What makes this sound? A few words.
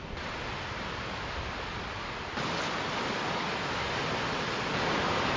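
ocean waves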